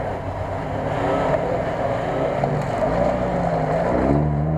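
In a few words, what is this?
vehicle engine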